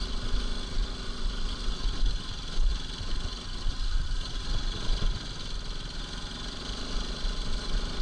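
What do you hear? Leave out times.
Bajaj Pulsar RS200's single-cylinder engine running as the motorcycle rides slowly over a rough stony track, under an uneven low rumble from the jolting ride.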